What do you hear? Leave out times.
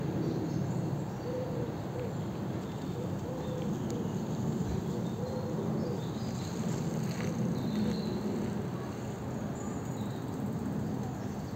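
Park birdsong.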